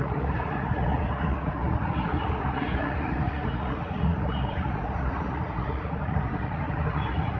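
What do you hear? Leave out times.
Steady city-road traffic: the engines and tyres of cars, motorcycles and auto-rickshaws making a continuous rumble.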